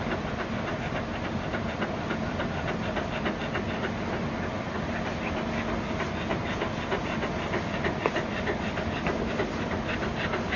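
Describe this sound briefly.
Welsh corgi panting softly with its mouth open, over a low steady hum.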